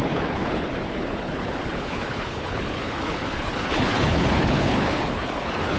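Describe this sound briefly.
Ocean surf breaking and washing up the sand close by. It rises and falls in slow surges as each wave comes in and drains back.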